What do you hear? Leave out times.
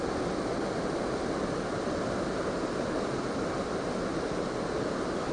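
Creek water rushing steadily over a small rocky falls and riffle, an even, unbroken rush.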